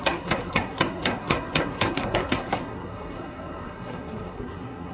excavator with mounted jackhammer demolishes building elements, echo of the jackhammer, distant drone of a fog cannon, noise of different excavators
the motorway will pass through this point
the federal motorway 100 connects now the districts berlin mitte, charlottenburg-wilmersdorf, tempelhof-schöneberg and neukölln. the new section 16 shall link interchange neukölln with treptow and later with friedrichshain (section 17). the widening began in 2013 (originally planned for 2011) and will be finished in 2017.
february 2014
Berlin, Germany, 18 February 2014, 14:17